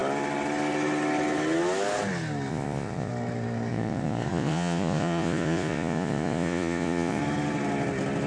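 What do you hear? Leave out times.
Arctic Cat ZR snowmobile's two-stroke engine running, revving up and dropping back a few times.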